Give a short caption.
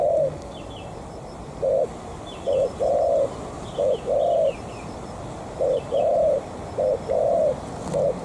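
Spotted dove cooing: phrase after phrase of low, even coos.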